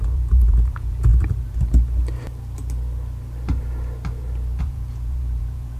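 Typing on a computer keyboard: irregular keystroke clicks over a steady low hum, cutting off suddenly near the end.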